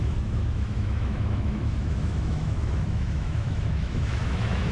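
Wind buffeting the microphone as a steady low rumble over the hiss of surf on a sandy beach, the surf hiss swelling briefly near the end as a wave washes in.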